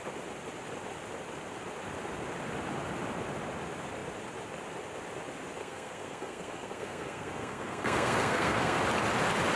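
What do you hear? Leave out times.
Sea surf washing ashore.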